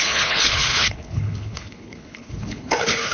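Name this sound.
cooking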